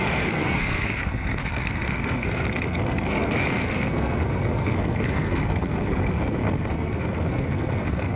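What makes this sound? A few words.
wind noise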